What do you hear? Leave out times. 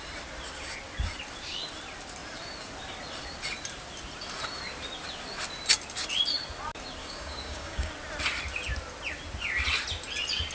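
Small birds chirping on and off.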